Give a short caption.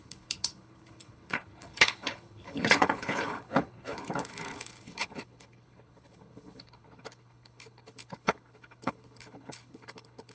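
Tools, small metal parts and wired circuit boards being handled on a wooden workbench during a teardown. Irregular clicks, clinks and knocks come throughout.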